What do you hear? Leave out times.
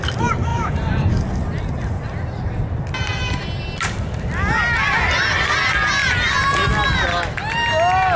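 Players and spectators shouting and cheering at a softball game.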